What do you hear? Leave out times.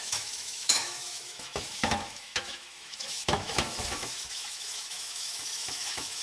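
Kitchen sink work: tap water running into a sink, with frequent clinks and knocks of dishes and utensils.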